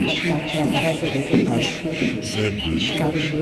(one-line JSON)
{"title": "La Friche - Forge - Echo - BMZGD", "date": "2012-05-27 18:14:00", "latitude": "49.28", "longitude": "4.02", "altitude": "83", "timezone": "Europe/Paris"}